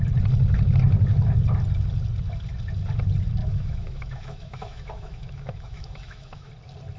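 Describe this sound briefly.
Water lapping and splashing against the hulls of a Prindle 16 catamaran under sail.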